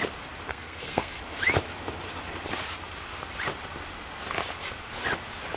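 Camping cot's fabric bed being slid off its aluminium side pole, in a series of short rustling swishes about once a second, some with a brief rising squeak of fabric on metal.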